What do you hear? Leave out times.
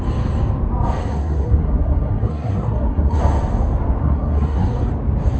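Library ambience soundscape: a steady low rumble.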